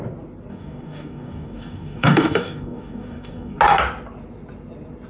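Two short clatters of hard plastic and metal from the Thermomix: a few quick knocks about two seconds in, then a louder clunk with a brief ring about three and a half seconds in, as the lid is lifted off the mixing bowl.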